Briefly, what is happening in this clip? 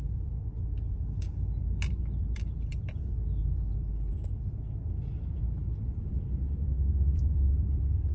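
Inside a moving car.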